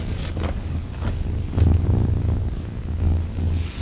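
Steady low hum from the meeting-room recording, with a few brief rustles of paper being handled.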